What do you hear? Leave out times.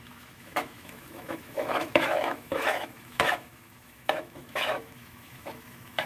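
Metal spoon stirring and scraping ground meat around a nonstick frying pan, in irregular strokes and taps against the pan, over a low sizzle of the meat frying.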